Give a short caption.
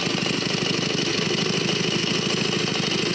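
Small single-cylinder Briggs & Stratton engine on a motorised wagon, running steadily with an even, rapid firing pulse while the wagon is ridden along.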